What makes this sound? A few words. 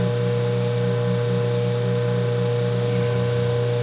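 metal lathe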